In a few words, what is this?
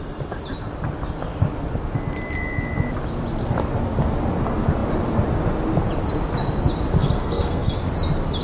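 bird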